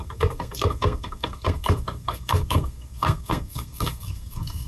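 A flat stir stick stirring paint in a clear plastic cup, knocking and scraping against the cup's sides in quick, irregular clicks, several a second.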